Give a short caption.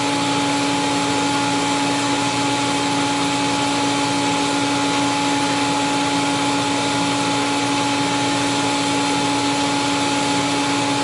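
TIG welding arc on a carbon steel pipe root pass, fed by laying the filler wire in the joint while the pipe turns in a rotator: a steady hiss with a constant hum.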